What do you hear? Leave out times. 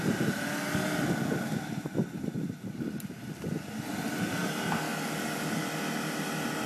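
Land Rover Discovery engine revving up and down under load as the vehicle works forward through deep mud ruts.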